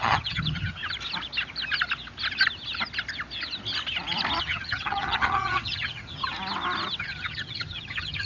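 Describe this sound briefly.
A flock of two-month-old native chickens feeding, with many short high-pitched clucks and peeps running on throughout.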